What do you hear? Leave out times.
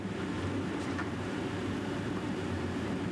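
Caterpillar 325D hydraulic excavator's diesel engine running steadily at working revs, with repeated clanks and crunches of concrete and metal debris as the bucket works through the demolition rubble.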